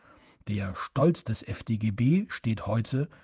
arendsee - ex-fdgb-heim
Produktion: Deutschlandradio Kultur/Norddeutscher Rundfunk 2009